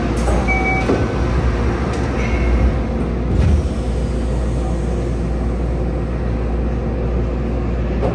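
Sliding doors of a Yokohama Municipal Subway 3000R car closing at a station stop: short beeps and a sharp click about a second in, then the doors thud shut a little under four seconds in. Under it runs the standing car's steady low hum.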